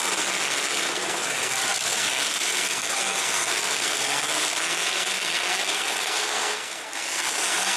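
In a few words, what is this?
car engine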